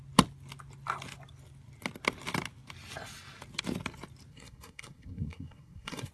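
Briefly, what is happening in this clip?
A knife being worked into a sea urchin's shell: irregular sharp clicks and scrapes of the blade against the shell and spines.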